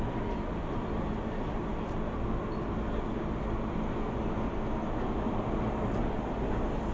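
Interior noise of an SMRT C151 metro car running between stations: a steady rumble of the wheels on the track and the running gear, with two faint ticks about four seconds apart.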